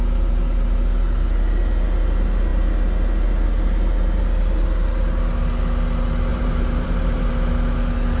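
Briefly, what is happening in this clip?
Cat 239D skid steer's diesel engine running steadily, heard from inside the cab.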